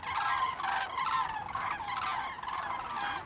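Poultry calling, many short overlapping calls coming about three a second.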